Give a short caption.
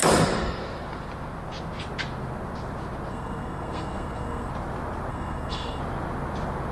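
Scattered knocks and clunks of hand work on a clamped wooden fuselage.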